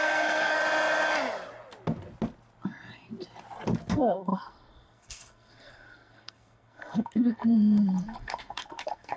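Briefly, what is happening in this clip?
Handheld heat gun blowing hot air to dry wet paint.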